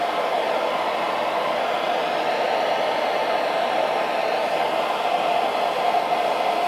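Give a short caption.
Hose-fed gas hand torch burning with a steady hiss, its flame heating a metal branding stamp. The hiss starts suddenly and holds at an even level.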